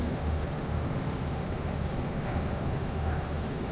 Fourth-floor balcony. Sunny morning.
Tech.: Sony ECM-MS2 -> Tascam DR-680.